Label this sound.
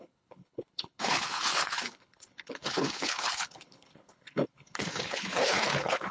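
packaging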